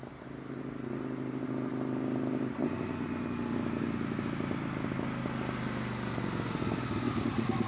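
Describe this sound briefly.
2008 Can-Am Spyder's Rotax V-twin running through an MBRP carbon-fibre slip-on exhaust as the three-wheeler rides up toward the microphone. The exhaust note grows steadily louder, ending loud and pulsing close by.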